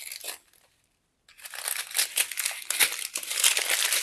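Plastic packaging crinkling as a wrapped bundle of small plastic bags of diamond-painting drills is unwrapped and unrolled: a short crinkle, about a second of silence, then steady crinkling.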